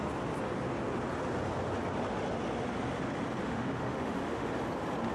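Steady, even rushing background noise with no distinct events, like outdoor traffic or wind noise.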